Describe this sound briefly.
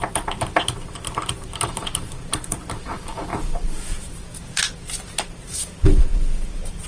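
Rapid light clicks and taps from hands handling small objects close to the microphone.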